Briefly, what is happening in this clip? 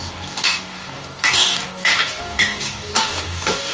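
Garlic, dried shrimp, dried squid and ground pork frying in oil in a wok, with a spatula clacking and scraping against the pan as they are stirred.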